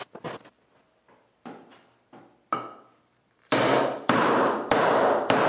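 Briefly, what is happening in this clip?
A TIG arc on 1 mm 5052 aluminum sheet buzzes loudly and steadily.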